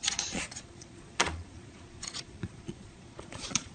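A cat's paw batting a small object across a wooden desktop: irregular light taps and clicks, a sharper one about one and a half seconds in.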